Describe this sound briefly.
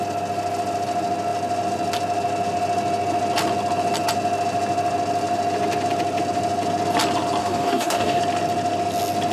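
Drill press motor running at a steady pitch while its bit drills the neck-bolt holes through a wooden guitar body, with a few sharp clicks now and then.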